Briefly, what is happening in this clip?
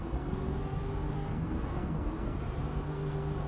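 LS V8 engine of an E36 BMW drift car revving up and falling back again and again through a drift run, with tyres skidding.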